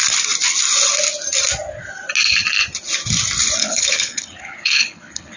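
Small metal charms, tiny keys and trinkets, jingling and clinking as a hand stirs and rummages through them in a bowl. The rattling comes in two spells, then a single clink about four and a half seconds in.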